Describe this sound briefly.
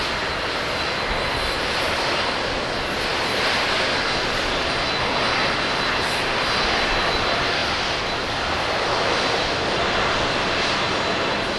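Boeing 787-8's jet engines at takeoff thrust during the takeoff roll and lift-off: a dense rushing engine noise with a steady whine.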